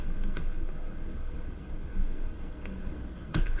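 A few sharp computer mouse clicks: one at the start, another about half a second later, and two close together near the end, over a faint steady hum.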